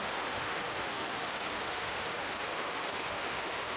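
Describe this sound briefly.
Steady rush of water from a 9/11 Memorial reflecting pool, its waterfalls pouring down the pool's walls in a continuous curtain.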